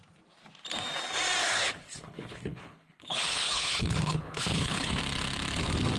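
Cordless drill-driver driving a wood screw into the timber frame of attic stairs: a short run about half a second in, a few brief spurts, then a longer run under load of about three seconds that stops shortly before the end.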